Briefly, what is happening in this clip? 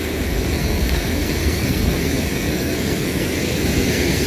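Steady rushing noise of wind on the microphone and sea surf, heaviest in the low rumble.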